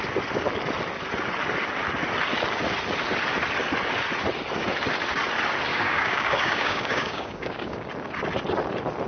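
Wind rushing over the microphone of a camera moving fast along the track, a steady noisy buffeting with scattered short knocks, easing a little near the end.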